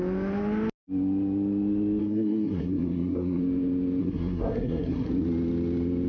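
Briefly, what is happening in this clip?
Kawasaki Z900's inline-four engine accelerating.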